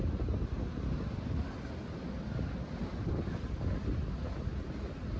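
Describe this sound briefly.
Spinning side brushes of an Istobal M'NEX 22 rollover car wash scrubbing against the car, heard through the car's glass.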